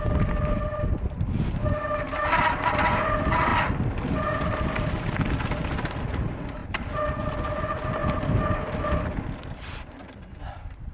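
Mountain bike descending a loose gravel trail: wind buffeting the helmet-camera microphone over the rumble of tyres on gravel, with a steady mid-pitched whine coming and going in stretches of a second or two, dropping off for a moment near the end.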